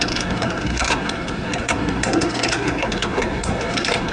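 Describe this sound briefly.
Grooved ball-bearing wheels of a tape-library robot carriage rolling along a hardened-steel linear rail as it is moved by hand: an irregular run of clicks and rattles, with a few faint rising whines from the rollers.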